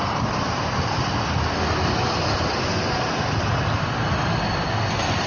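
Steady background rumble of distant traffic and rail activity, with no distinct events. A brief thin high-pitched squeal sounds near the end.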